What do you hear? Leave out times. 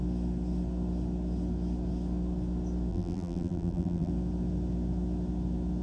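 Laser cutter running with a steady mechanical hum while its head engraves a wooden board.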